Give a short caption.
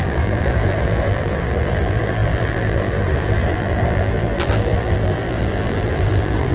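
CN freight train of double-stack container cars rolling past: a steady rumble of wheels on rail.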